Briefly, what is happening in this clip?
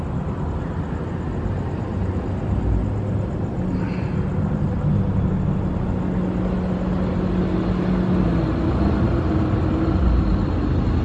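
Steady outdoor background rumble and hiss, slowly growing louder.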